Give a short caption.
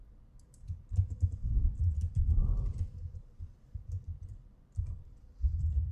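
Typing on a computer keyboard: runs of keystrokes with dull thuds, in several bursts with short pauses between them, as a line of code is entered.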